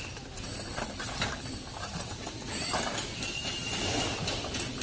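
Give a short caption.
Steel-framed folding wagon being rolled to and fro on its PU wheels, its frame rattling and clicking as it moves.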